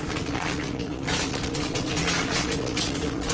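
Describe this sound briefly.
Irregular light clicks and taps over a steady low hum.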